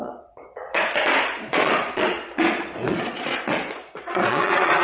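Loose ceramic floor tiles scraping and knocking as they are lifted and shifted over the rough, chipped floor bed: a run of short scrapes and clacks, the longest and loudest near the end. The tiles have lost their grip on the floor.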